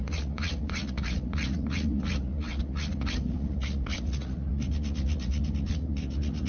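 Hand-held grit nail file rubbing in quick, short back-and-forth strokes across a fingernail, filing down the raised step at the edge of a silk wrap under cured base gel.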